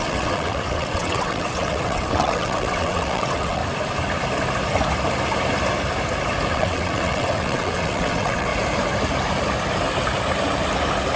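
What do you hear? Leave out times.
Brisbane River in flood: fast brown floodwater rushing and lapping along the edge of a submerged riverside walkway. It makes a steady wash of water noise.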